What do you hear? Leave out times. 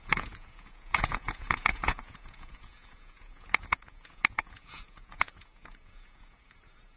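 Mountain bike rattling and jolting over a rocky trail, tyres crunching on loose gravel.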